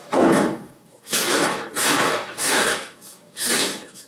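A knock on a wooden table, then paper rustling in four short swishes as notebook pages are handled and turned.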